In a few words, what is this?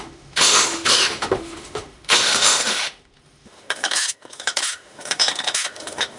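drill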